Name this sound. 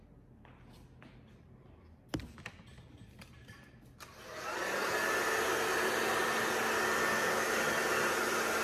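hair dryer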